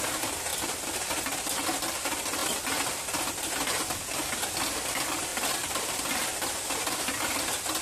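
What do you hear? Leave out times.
Rain falling steadily: a dense hiss with many small drop ticks.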